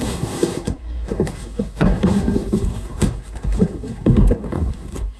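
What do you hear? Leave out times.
A black Nike Air Huarache sneaker being handled and turned on its cardboard shoebox.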